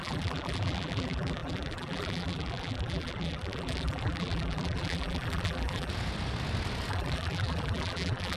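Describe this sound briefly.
Falcon 9 rocket's nine Merlin 1D first-stage engines firing during ascent: a steady rumble with a dense hiss that holds an even level throughout.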